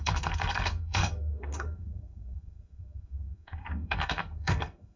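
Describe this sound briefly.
Typing on a computer keyboard in short bursts of keystrokes.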